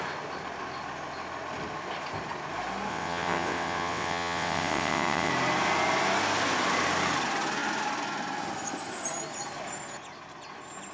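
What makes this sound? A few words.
garbage truck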